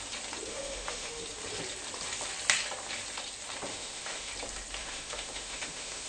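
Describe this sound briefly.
Marinated, flour-coated chicken pieces deep-frying in hot oil in a pan, a faint steady crackling sizzle. A few sharp clicks come from the metal slotted spoon touching the pan as the pieces are stirred.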